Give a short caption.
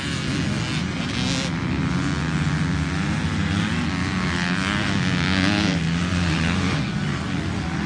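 Several motocross bikes riding a track, their engines revving up and dropping back over and over with overlapping, constantly changing notes.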